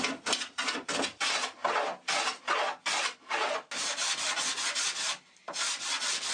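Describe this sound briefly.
Hand sanding the edge of a wooden board: abrasive rubbed in quick back-and-forth strokes.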